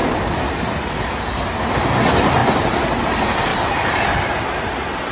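Indian Railways express coaches passing at speed, wheels clattering over the rail joints, under the steady hiss of heavy rain. The train noise swells twice and dies away after the last coach passes, about four or four and a half seconds in, leaving the downpour.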